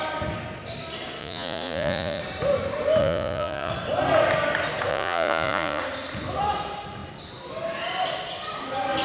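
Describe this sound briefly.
Basketball dribbled and bouncing on a hardwood gym floor during game play, with players and coaches shouting. The sound echoes in a large gym.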